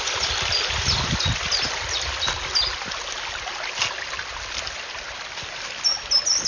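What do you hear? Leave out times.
Small waterfall and stream water running in a steady rush and trickle, with short high chirps coming and going over it.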